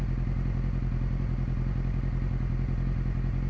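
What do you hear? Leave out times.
Sport-bike engine running steadily at a constant pitch, with no revving.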